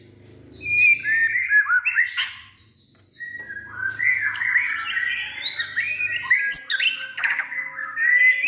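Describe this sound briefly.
White-rumped shama singing loudly: a series of short whistled phrases, many sliding down in pitch, with brief pauses between them.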